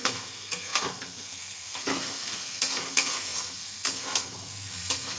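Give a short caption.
Metal spatula scraping and knocking against a steel kadai as chicken curry masala is stirred, over a steady sizzle of frying in oil.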